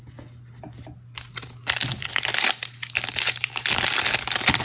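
Magic: The Gathering booster pack's foil wrapper being torn open and crinkled in the hands, a dense crackling rustle that starts about two seconds in.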